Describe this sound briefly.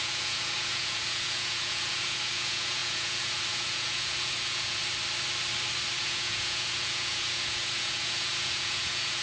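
Steady hiss of compressed air filling a large 20.8R38 tractor inner tube as it inflates.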